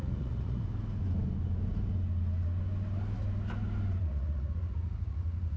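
Side-by-side UTV engine running as it drives, a steady low drone that eases a little over the last couple of seconds.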